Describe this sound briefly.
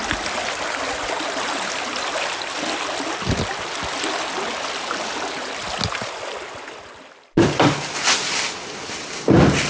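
Small creek flowing steadily over a shallow riffle, an even rushing hiss.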